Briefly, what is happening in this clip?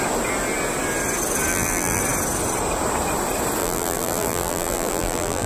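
Night ambience of steady cricket chirring, with a soft, uneven low rumble underneath.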